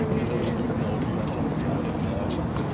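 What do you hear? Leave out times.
Indistinct voices talking over steady outdoor background noise, with a few short sharp smacks of a football being caught in goalkeeper gloves.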